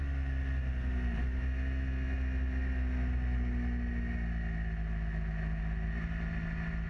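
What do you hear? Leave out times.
A Ducati 999's L-twin engine heard from on board at track speed, its pitch climbing under throttle and dropping as the rider backs off for corners, with a few sudden drops. Wind noise rushes underneath.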